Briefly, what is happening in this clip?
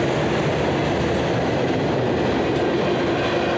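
Freight train cars rolling past close by: a loud, steady rumble of steel wheels on rail, with a low hum that comes and goes.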